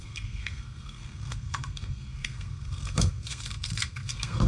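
Fingernails picking at and peeling a vinyl sticker letter off a car's door: a run of small scratchy clicks and crinkles, with two sharper snaps, one about three seconds in and another a second and a half later.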